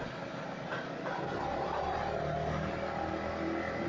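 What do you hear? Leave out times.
Yamaha MT-15 V2's 155 cc single-cylinder engine running while riding in city traffic, shifted up from fourth to fifth gear, with road and wind noise on the handlebar-mounted microphone.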